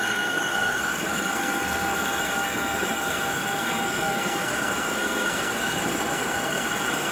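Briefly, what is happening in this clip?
Cabin noise inside a CH-47J Chinook helicopter: its twin turboshaft engines and tandem-rotor drive running, a dense rush with several steady high whine tones.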